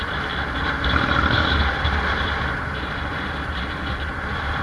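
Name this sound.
motorcycle engine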